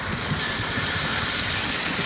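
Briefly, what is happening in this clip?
Model railway train running on the track.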